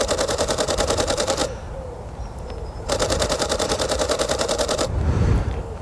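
Olympus OM-D E-M1 Mark II mirrorless camera firing its shutter in rapid bursts, about ten clicks a second. There are three bursts of roughly two seconds each, with short pauses between them.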